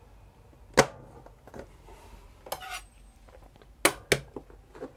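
Kitchen knives clacking onto a stainless-steel magnetic knife rack: a handful of sharp metal clicks as the blades snap onto the magnets. The loudest comes about a second in, and a quick pair follows just after four seconds.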